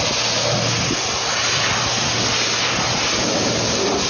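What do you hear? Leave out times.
Electric ride-on vacuum road sweeper running: a steady hiss with a low, even hum underneath.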